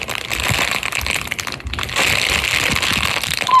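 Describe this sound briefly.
Plastic candy packet crinkling and crackling in someone's hands as it is worked open.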